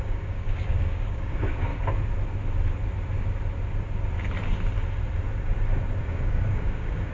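Water boiling hard in a pan on the stove, a steady low rumble with a few faint clicks and taps over it.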